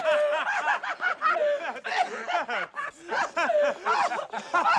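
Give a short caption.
Several men laughing in repeated fits.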